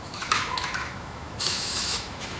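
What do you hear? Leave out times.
Aerosol spray paint can sprayed in many short bursts of hiss, with gaps between them. Three sharper knocks stand out along the way.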